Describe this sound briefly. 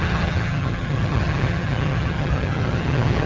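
Steady low rumble of wind and road noise from a rider moving along a street, mixed with passing traffic.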